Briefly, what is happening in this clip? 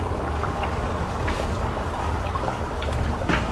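Floured chicken deep-frying in hot oil in a pan.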